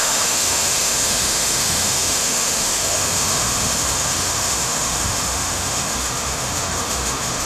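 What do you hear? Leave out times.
Coiled-tubing drilling motor on a surface function test: drilling fluid is pumped through it and jets out around the bit into a tank as a loud, steady hiss over the low drone of the pumping engines.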